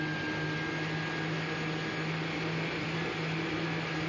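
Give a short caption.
Yamaha VX110 WaveRunner's four-stroke engine running steadily under load while held in a water tank, with its jet pump churning the water. It is remarkably quiet for a personal watercraft.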